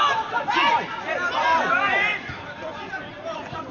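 Several voices shouting and calling over one another at a football match, with some crowd chatter, easing off somewhat in the second half.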